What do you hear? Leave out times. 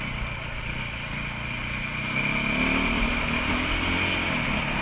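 2008 KTM 450 EXC's single-cylinder four-stroke engine running as the bike is ridden.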